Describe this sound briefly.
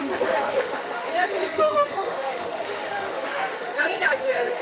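People talking continuously, several voices overlapping in chatter.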